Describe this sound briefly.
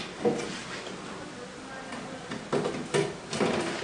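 Wood-grain flat-pack cabinet panels being handled and slid into place by hand.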